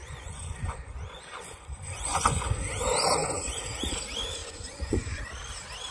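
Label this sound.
RC car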